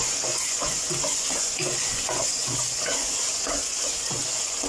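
Wooden spatula stirring rice and mashed pumpkin in a nonstick pot, scraping and knocking against the pot about two to three times a second, over a light steady sizzle as the rice cooks in the hot pot.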